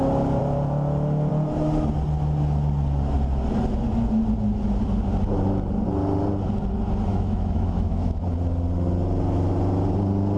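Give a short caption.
Triumph Dolomite Sprint race car's four-cylinder engine at racing speed, heard from inside the cabin, its note rising under acceleration and dropping back repeatedly through gear changes and lifts for corners.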